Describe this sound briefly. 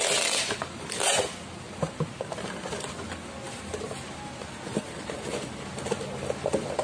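Clear packing tape pulled off the roll in three loud strips.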